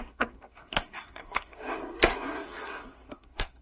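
Hard plastic carrying case being unlatched and opened: a run of plastic clicks and knocks from the latches and lid, with a louder snap about two seconds in and a rustle of the contents as the lid swings open.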